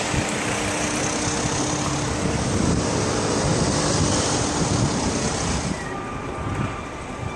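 Steady rushing noise of a passing vehicle, with a faint low hum, that eases off about five and a half seconds in.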